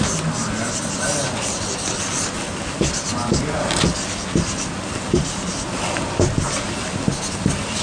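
Marker pen drawing on a whiteboard. It starts as a faint scratch, then from about two and a half seconds in comes a run of short, irregular taps as the tip strokes out zigzag lines.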